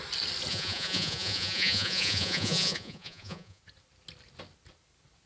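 Kitchen tap running into a sink for about three seconds, then shut off abruptly, followed by a few faint knocks and clicks.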